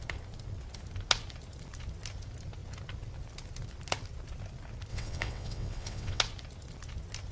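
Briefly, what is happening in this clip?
Fire crackling.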